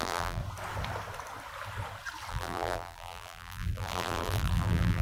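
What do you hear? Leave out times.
Wind buffeting the microphone in uneven gusts, a low rumble over a steady rushing noise of wind and river water at the water's edge.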